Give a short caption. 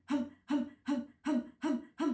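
Kapalabhati pranayama.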